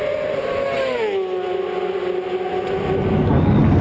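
A high-revving racing motorcycle engine passing at speed. Its note glides down in pitch about a second in as it goes by, then holds steady at the lower pitch.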